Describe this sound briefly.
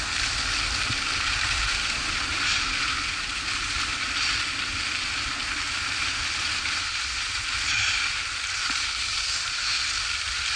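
Skis running and turning on groomed snow, a steady scraping hiss of the edges on the packed surface, with wind buffeting the microphone as a low rumble underneath.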